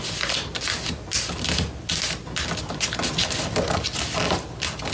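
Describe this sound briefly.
A sheet of recycled paper being folded and creased by hand into triangles: irregular crinkling and rustling of paper.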